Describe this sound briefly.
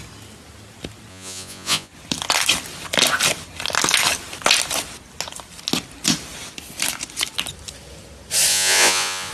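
Hands squishing, stretching and kneading slime, giving bouts of rapid clicks, pops and crackles with quieter gaps between them.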